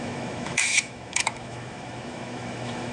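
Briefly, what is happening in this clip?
Mechanical clicks from a 1959 Meopta Optineta 35mm camera's leaf shutter and controls being cocked and fired over and over. Two exposures last longer.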